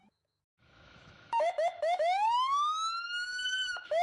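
Police car siren: about one and a half seconds in it starts with a few quick chirps, then a long rising wail that cuts back and begins again with two more chirps and another rise. It is loud.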